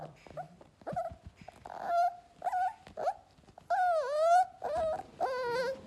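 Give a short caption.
Smoodle puppy whining and yipping: a string of short, high-pitched cries, with a few longer ones that dip and rise in pitch.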